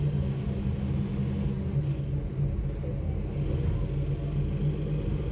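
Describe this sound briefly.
A 2009 Nova Bus city bus's engine and drivetrain running steadily as the bus drives along, a low rumble with a steady engine hum, heard inside the cabin near the front doors.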